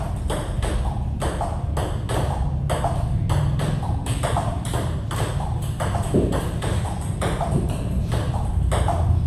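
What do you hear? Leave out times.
A steady table tennis rally.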